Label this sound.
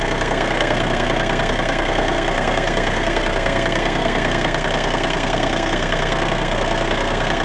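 tractor engine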